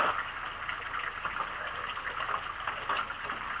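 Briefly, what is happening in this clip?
Sticks being handled and pushed into the feed opening of a rocket stove built into a charcoal grill: scattered small clicks and knocks.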